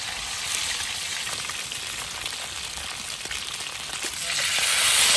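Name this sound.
hiss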